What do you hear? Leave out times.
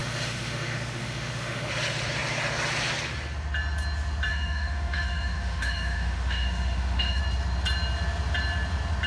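Metra EMD F40PH diesel locomotive pulling its commuter train away, its engine drone slowly fading.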